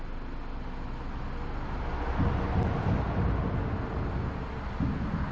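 Kia Sportage running on the inspection lane during its inspection checks: a steady low hum, with a heavier rumble from about two seconds in until shortly before the end.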